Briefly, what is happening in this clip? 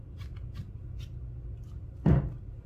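Scattered small clicks and scraping from makeup products being handled and worked for mixing into clear slime.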